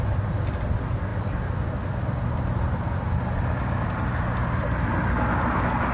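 Insects chirp in high pulsing trills over a low steady hum. About five seconds in, a louder rush of splashing comes up as the hooked fish thrashes at the surface while being reeled in.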